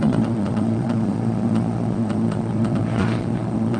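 Tormach PCNC 770 mill's table drive clicking in small, irregular ticks as the table is jogged a little at a time to bring the dial test indicator to zero, over the machine's steady hum.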